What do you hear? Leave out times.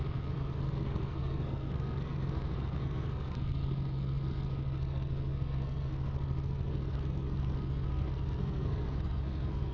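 Tour helicopter in flight, heard from inside the cabin.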